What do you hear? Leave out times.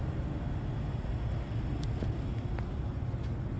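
Steady low rumble of distant city road traffic.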